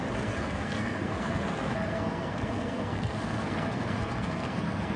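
Spider Pack self-propelled robot stretch wrapper circling a pallet, its electric drive running with a steady whir and a faint whine.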